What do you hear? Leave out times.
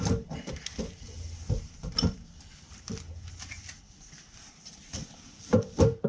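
Handling noise as rolled pouches of steel punches and cold chisels are moved and set down.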